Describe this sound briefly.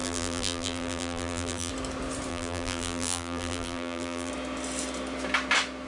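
Welded aluminium intake pipe being handled and fitted in the engine bay: light metallic clicks, taps and rubbing.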